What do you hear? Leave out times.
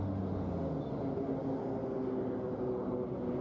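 Bus engine running, a steady low drone with a few held pitches that drift only slightly.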